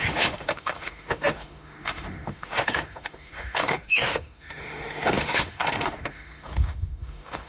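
Irregular clicks and knocks, like small objects or gear being handled, with a short high squeak about four seconds in.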